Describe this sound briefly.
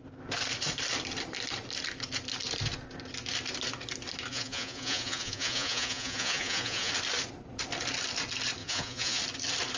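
Doubled aluminum foil being folded and pinched by hand into a tray, crinkling and crackling almost without a break, with a couple of short pauses.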